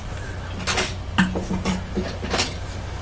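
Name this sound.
handling noise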